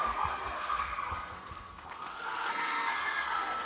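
A large crowd of young spectators shouting and cheering, many high voices overlapping. It dips about halfway through and swells again.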